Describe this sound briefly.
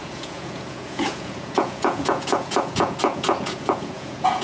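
Chef's knife dicing an onion on a plastic cutting board.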